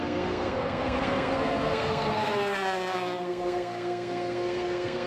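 Several race car engines running at speed on the circuit, heard across the track. About two seconds in, one engine's note falls in pitch and settles lower.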